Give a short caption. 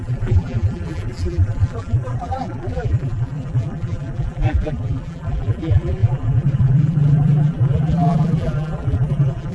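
Busy street ambience.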